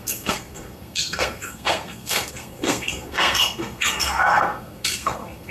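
A person eating: faint chewing and mouth sounds, with light clicks of chopsticks against dishes, in a string of short, soft sounds.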